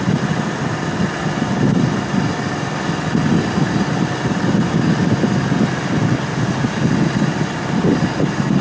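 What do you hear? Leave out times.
A large engine idling steadily, with uneven surges in the noise.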